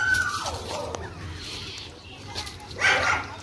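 An animal's high, drawn-out call that holds its pitch and then falls away about half a second in, followed by a shorter call about two and a half seconds in.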